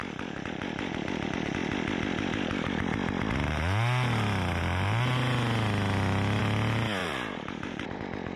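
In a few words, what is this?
chainsaw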